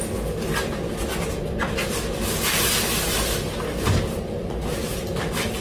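Nylon stuff sack rustling as a rolled tent is pulled out of it, then a single dull thump a little past three and a half seconds in as the tent drops onto the carpet.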